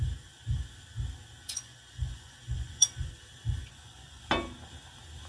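Long metal chopsticks clicking against a pot and a ceramic plate as fried vegetable tempura is turned in simmering broth and lifted out: four sharp clicks, the loudest a little past halfway, over a faint hiss of simmering. Low soft thumps about twice a second run under the first two-thirds and then stop.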